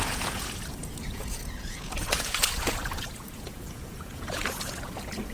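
A hooked tripletail splashing at the water's surface beside a small boat, with scattered short splashes over water lapping against the hull.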